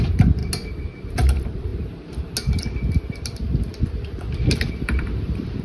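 Irregular light clicks and knocks of a glass bowl against the rim of a metal cake tin as custard-soaked bread is poured in, over soft wet thuds of the bread landing, with a spatula scraping the bowl near the end.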